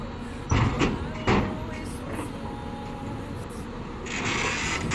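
Hyundai 220L crawler excavator on a lowbed trailer deck, its diesel engine running steadily, with two loud clanks about a second in and a burst of hissing near the end.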